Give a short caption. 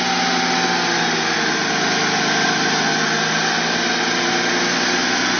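UAZ off-roader's engine running hard under heavy load as the vehicle churns through deep bog mud on its axles, wheels digging in.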